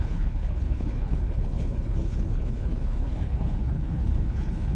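Steady low rumble of a vehicle heard from inside its cabin.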